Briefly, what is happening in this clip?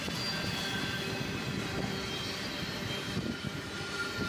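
Freight train cars rolling past: a steady rumble with occasional sharp clicks from the wheels on the rails.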